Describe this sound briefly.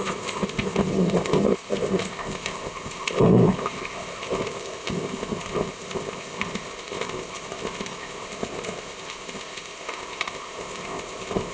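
Underwater sound picked up by a camera in a waterproof housing on a speargun: a steady muffled water hiss with faint crackling, broken by several dull knocks.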